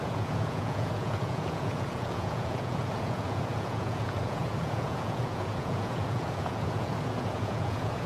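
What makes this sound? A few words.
river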